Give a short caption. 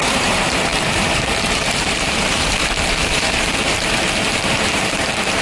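Steady patter of water drops on the water and shore, an even hiss of many fine ticks with no single loud event.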